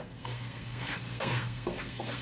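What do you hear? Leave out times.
Tuna sisig sizzling in a frying pan while a spatula stirs it, with frequent clicks and scrapes of the utensil against the pan.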